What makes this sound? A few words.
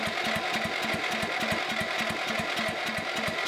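mower engine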